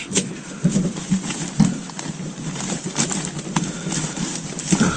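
Irregular knocks, taps and scraping, roughly two a second, from hand work with a small hand saw against an insulated pipe overhead.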